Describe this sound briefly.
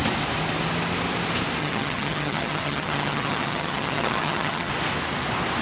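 City street traffic noise: a steady rush of passing vehicles.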